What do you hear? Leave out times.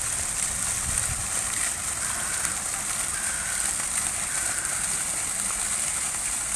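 Water running steadily over a small artificial rock cascade and splashing into a shallow pond, a continuous trickling murmur.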